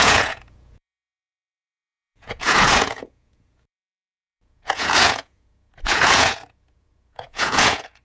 Sound effects > Objects / House appliances
reese's pieces candy movement shake 01032026
recording of recess peanuts movement in a box sounds. they can work well for gravel or rock impact sounds.
sweet, chew, reese, peanuts, moving, movement, candy, shaked, waggle, reeses, shaking, coco, choco, delicious, chocolate, foley, sweets